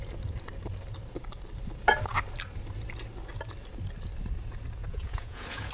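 Close-miked chewing of a mouthful of lontong sayur, soft rice cake and vegetables in broth, with small wet clicks throughout. About two seconds in, the metal spoon and fork clink against the glass bowl.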